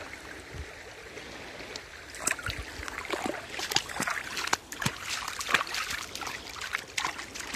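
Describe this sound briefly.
Footsteps wading through shallow muddy floodwater.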